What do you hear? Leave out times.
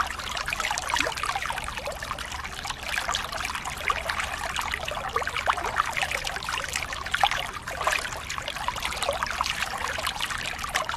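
Large concert crowd in a stadium cheering and screaming without a break, a dense wash of many voices.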